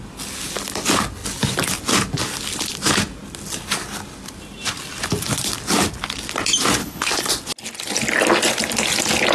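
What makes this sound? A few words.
slime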